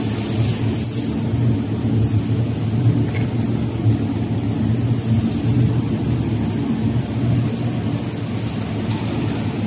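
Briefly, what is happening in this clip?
A steady low mechanical drone, as of machinery running in a factory hall, with a few faint high squeaks.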